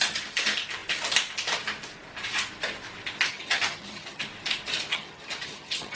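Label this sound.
paper bag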